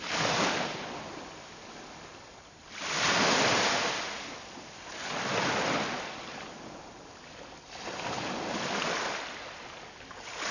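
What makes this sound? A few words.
waves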